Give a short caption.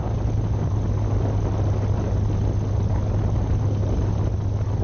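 XtremeAir XA42's Lycoming 580 six-cylinder engine and propeller running steadily at taxi power, a low, even drone.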